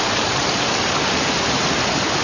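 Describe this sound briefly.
Steady, even rushing of water, with no break or change.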